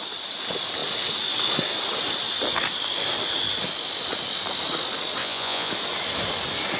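A steady high-pitched drone of summer insects over an even hiss, with a few faint footfalls in grass.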